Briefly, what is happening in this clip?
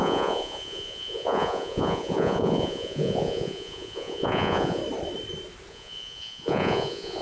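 Irregular crunching and rustling of leaf litter and leafy branches as a person walks barefoot through dense forest undergrowth. A faint steady high-pitched whine runs underneath.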